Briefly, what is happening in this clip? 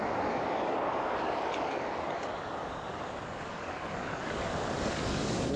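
Surf on a pebble beach mixed with wind on the microphone.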